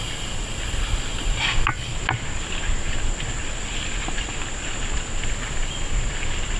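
Mountain bike rolling fast down a dirt singletrack: uneven tyre and rattle noise, with two sharp clacks about half a second apart, roughly two seconds in.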